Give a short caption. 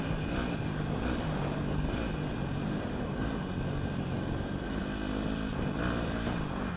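Dirt bike engine heard from the rider's helmet, revving up and dropping back again and again as it accelerates and changes gear along a trail.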